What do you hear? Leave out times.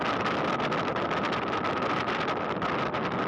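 Motorcycle riding at steady cruising speed: wind rushing over the microphone together with the engine running, a steady high-pitched whine over the rush.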